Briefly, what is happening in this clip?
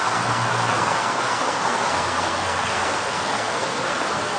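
Steady rushing outdoor noise with no clear single source.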